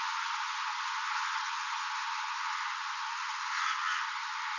Randers NØ, Randers, Danmark - Crows nesting
Here the crows nest and there are hundreds, making a nice show
Randers NØ, Denmark